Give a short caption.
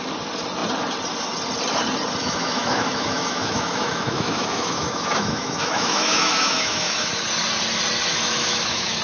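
Crankshaft machining equipment running: steady mechanical noise with high, thin squealing tones, shifting in character several times.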